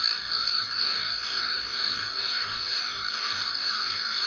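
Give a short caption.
Diamond saw cutting through a glass tube turning in a lathe chuck, lubricated with WD-40.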